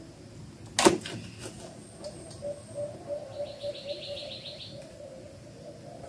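A single sharp snap about a second in, followed by a few lighter clicks, from sticks being handled while a bird trap is set. A bit later comes a short, faint, rapid trill of about eight notes a second, a bird call.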